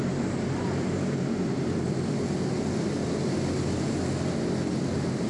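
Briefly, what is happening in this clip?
A pack of junior Animal-class racing go-karts, single-cylinder four-stroke Briggs & Stratton Animal engines, running together at racing speed in a steady, overlapping drone inside an indoor arena.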